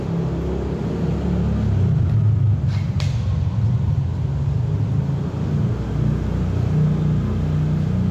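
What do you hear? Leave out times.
Loud, steady low rumble.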